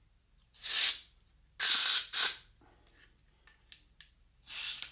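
Can of compressed air (canned air duster) sprayed in four short hissing bursts under a bicycle handlebar grip to loosen it, the third burst brief, the last near the end.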